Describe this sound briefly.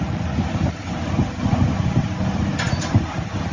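Flywheel resurfacing machine running with a truck flywheel turning on it.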